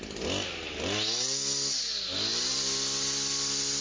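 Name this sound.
brush cutter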